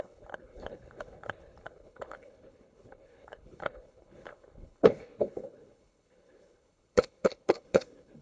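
Airsoft pistol fired four times in quick succession near the end, sharp cracks about a quarter second apart. Before them come softer, irregular clicks and knocks, with one louder knock about halfway through.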